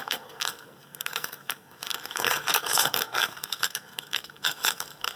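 Small clear plastic bags of diamond painting drills crinkling and rustling as they are handled, in short irregular bursts, busiest about halfway through.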